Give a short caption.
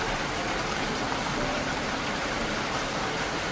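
Steady rain, an even, unbroken hiss of falling water, with a few faint soft tones now and then.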